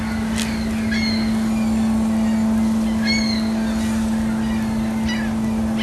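Birds chirping, a handful of short falling chirps spread through, over a steady low mechanical hum that is the loudest sound throughout.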